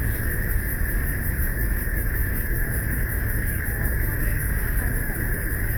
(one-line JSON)
{"title": "北投區關渡里, Taipei City - Environmental sounds", "date": "2014-03-18 20:10:00", "description": "Frogs sound, Traffic Sound, Environmental Noise, Bicycle Sound, Pedestrians walking and running through people\nBinaural recordings\nSony PCM D100+ Soundman OKM II SoundMap20140318-6)", "latitude": "25.12", "longitude": "121.46", "timezone": "Asia/Taipei"}